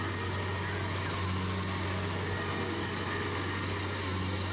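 Kubota DC70 rice combine harvester's diesel engine running steadily under load as it cuts and threshes rice.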